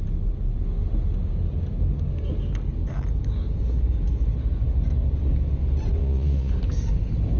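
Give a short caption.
Steady low rumble of a car heard from inside the cabin of a taxi in traffic: engine and road noise.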